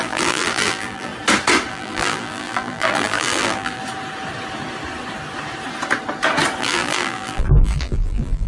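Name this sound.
printer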